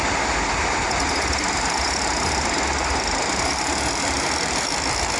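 Steady outdoor background noise: a low rumble with an even hiss over it. From about a second in, faint fast ticking runs for two or three seconds.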